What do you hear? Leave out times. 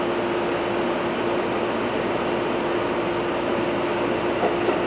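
Seibu 20000 series electric commuter train running along the track, heard from inside the front of the train.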